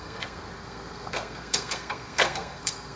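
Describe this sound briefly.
Irregular metallic clicks, taps and clinks as a new car AC condenser is handled and its mounting brackets are worked with a small hand tool.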